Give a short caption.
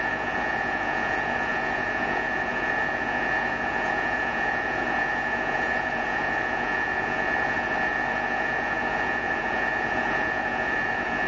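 Steady machinery hum with a constant high whine from the vacuum chamber's pumping equipment, which keeps the chamber at high vacuum during a pulsed plasma thruster firing test.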